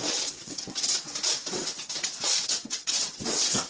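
Two pets play-fighting on a bed: a run of short, hissy bursts of breath and scuffling, about two a second.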